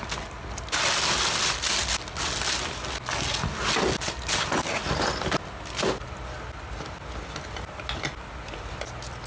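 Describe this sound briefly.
Crinkling and rustling of packaging being handled, in irregular bursts with scattered clicks and knocks.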